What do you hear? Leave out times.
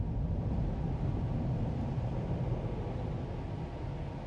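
Boeing 737-800's twin CFM56-7B turbofan engines, a low rumble that slowly fades as the airliner climbs away after takeoff.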